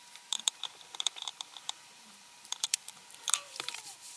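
Irregular sharp plastic clicks and taps, with a quick cluster about three and a half seconds in: a small screwdriver prying a plastic hinge cap off an AEMC SL261 clamp-on current probe while the probe is handled.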